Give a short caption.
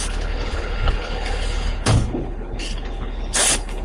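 Diesel engine of an automated side-load garbage truck idling, heard from inside the cab.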